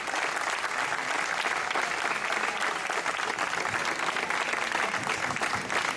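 Crowd applauding steadily, many hands clapping.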